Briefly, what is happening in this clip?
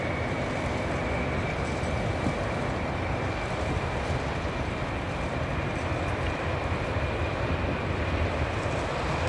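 Jet airliner engines running steadily.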